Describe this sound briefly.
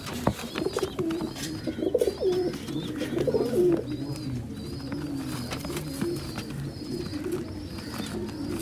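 Domestic high-flyer pigeons cooing continuously in low, warbling calls.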